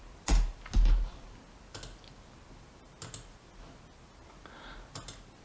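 Clicks from a computer mouse and keyboard. Two louder clicks about half a second apart come near the start, then a few faint, scattered clicks.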